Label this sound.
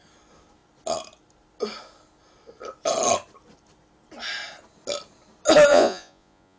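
burp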